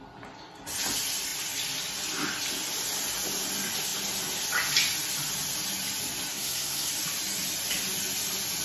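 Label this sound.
water tap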